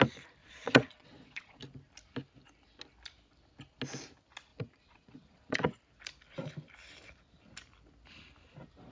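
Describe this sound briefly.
Close-miked mouth sounds of a person eating a big piece of pork curry.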